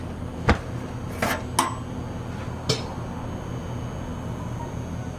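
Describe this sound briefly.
Scattered sharp metal clinks and knocks as a steel ruler and a long serrated bread knife are handled and set down on a large sponge cake and the counter, over a steady low hum.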